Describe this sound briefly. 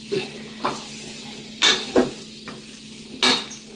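A spoon stirring and working thick coxinha dough of flour cooked in broth in a pot on the stove. There are short scraping passes and several sharp knocks of the spoon against the pan.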